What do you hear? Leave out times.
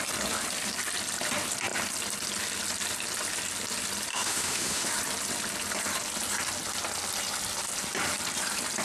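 A spatula stirring besan (chickpea flour) into a thick tomato-and-spinach gravy in a kadai, scraping and knocking against the pan at irregular intervals, over a steady sizzle of the gravy cooking.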